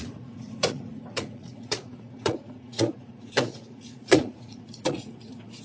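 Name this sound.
cloth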